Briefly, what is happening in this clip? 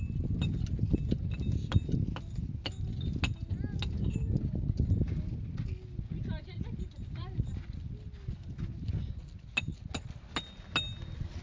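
A small hand pick chipping at a packed-earth cave wall: irregular knocks and scrapes as dirt is loosened, over a steady low rumble.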